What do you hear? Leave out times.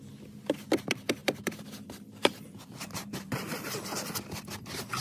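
Brush scrubbing wet plastic interior trim around a minivan's door sill and seat base, in rapid back-and-forth strokes that come louder in spells.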